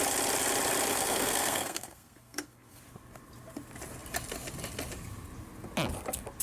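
Lion Line 17 (Janome-built) household sewing machine running fast, stitching stretchy fabric to test its newly replaced gearbox; it stops suddenly a little under two seconds in. After that come a few quieter clicks and knocks as the cloth is handled.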